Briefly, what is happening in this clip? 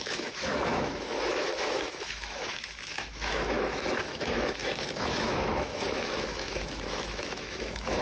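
Reformed chalk and school chalk sticks being crushed and crumbled by hand: dense crunching and crackling full of short sharp cracks, with a few brief gaps.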